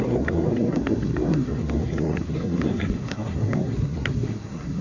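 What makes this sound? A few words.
wind noise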